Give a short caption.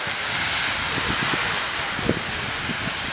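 Geyser erupting: a steady rushing hiss of water and steam.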